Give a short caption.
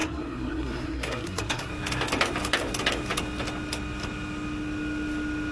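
Rollback tow truck running with a steady hum and a low rumble.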